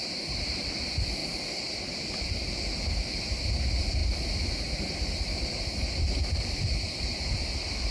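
Steady, continuous chorus of insects chirring from the wooded shore, with an uneven low rumble underneath.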